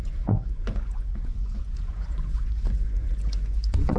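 Water lapping against a small fishing boat's hull over a steady low rumble, with a single sharp knock about half a second in.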